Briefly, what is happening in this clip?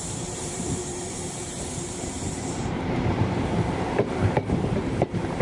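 HST passenger train running along the line, heard from on board as a steady rolling rumble.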